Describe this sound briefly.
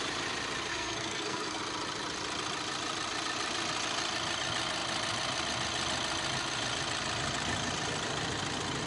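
A 2015 Volkswagen Crafter's 100 kW 2.0 TDI four-cylinder diesel idling steadily, heard with the bonnet open. It has about 200,000 km on it, and a Volkswagen service check found no engine problems.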